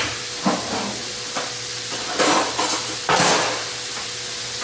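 Kitchenware knocking and clattering: a few light knocks, a louder clatter about two and a half seconds in, and a loud clank a little after three seconds. Underneath is a steady low sizzle from vegetables frying in the skillet.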